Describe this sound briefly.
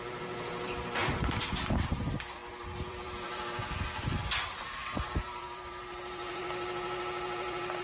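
Steady hum of an electric fan running, with scattered knocks and rustles as a cobra is picked up and handled on a wooden bench.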